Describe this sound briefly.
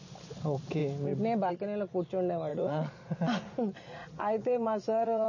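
Speech: a person talking in short phrases.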